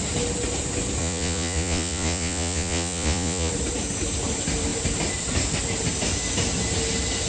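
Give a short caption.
Electric commuter trains running past, wheels clicking over the rail joints.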